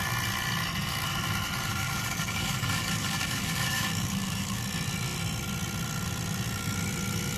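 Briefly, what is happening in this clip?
Pinball machine humming really bad.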